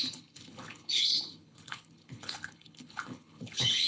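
A gloved hand squishing and mixing raw chicken pieces in a white marinade in a glass bowl. It makes wet squelching sounds in irregular bursts, with a louder one near the start, another about a second in and another near the end.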